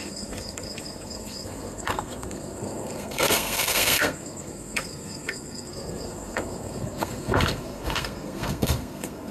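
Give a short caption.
Night insects chirping in a steady, rapidly pulsing high trill.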